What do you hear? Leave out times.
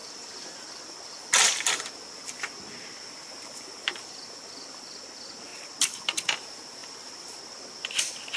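A blade working a bamboo pole, trimming and splitting it: irregular clicks, knocks and short scrapes.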